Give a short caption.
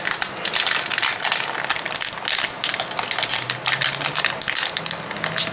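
Foil booster-pack wrapper of Pokémon trading cards crinkling and crackling in the fingers as it is worked open by hand, with dense sharp crackles throughout.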